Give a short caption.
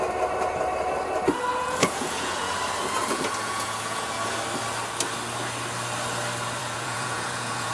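Harbor Freight Badlands Apex 12,000 lb electric winch motor whining under heavy load as it drags an old truck body out of the ground.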